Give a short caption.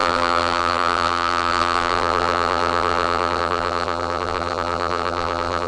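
A 1950s–60s German diesel engine running.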